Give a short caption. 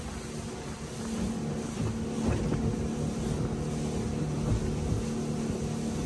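Motorboat engine running steadily at speed, with water spray splashing and rushing past.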